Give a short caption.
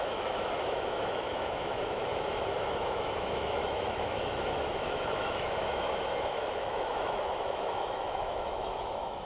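Peppercorn A1 steam locomotive 60163 Tornado passing at speed with a long train.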